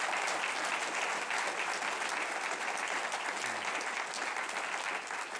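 Church congregation applauding, a steady dense clapping that tails off at the very end.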